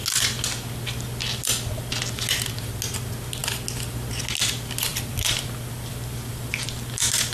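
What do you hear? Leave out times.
Irregular small crinkles and clicks of glue dots being peeled off their backing and clear plastic packaging being handled.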